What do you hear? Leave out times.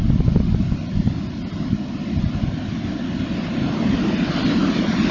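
Wind buffeting the camera microphone: a loud, gusty, uneven rumble.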